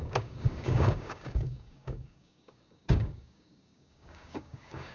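A drawn-out voice trailing off and falling in pitch, then a series of knocks and thunks from movement inside a car, with one loud thunk about three seconds in.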